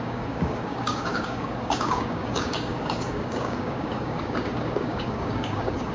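People chewing crunchy hot chips (Hot Cheetos and Takis): scattered sharp crunches, thickest between about one and three and a half seconds in.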